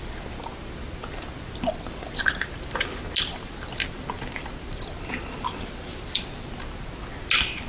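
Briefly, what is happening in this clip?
A person chewing raw salmon sashimi close to the microphone, with irregular sharp mouth clicks scattered throughout.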